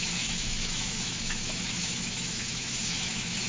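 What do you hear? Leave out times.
Bacon strips sizzling in a frying pan: a steady high hiss of frying fat, with a few brief clicks as the strips are moved about in the pan.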